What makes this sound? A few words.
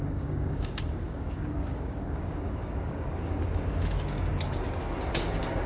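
cat eating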